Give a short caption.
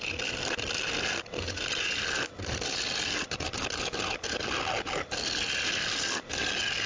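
Bowl gouge cutting a spinning rowan bowl blank on a wood lathe: a steady scraping hiss of the tool peeling shavings off the wood.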